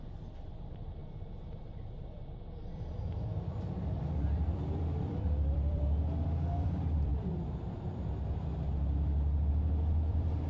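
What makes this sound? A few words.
bus engine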